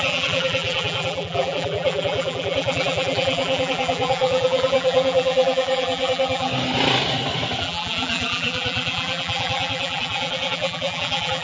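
Engine of a two-wheel walking-tractor grass slasher running steadily under load as it cuts through grass and brush, with an even firing beat. The engine note briefly changes about halfway through, then settles.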